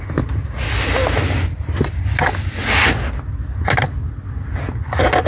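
Handling noise: a few sharp clicks and knocks with short bursts of rustling and scraping as a multimeter, a fuse-socket ammeter tester and their test leads are moved about on a rubber car floor mat.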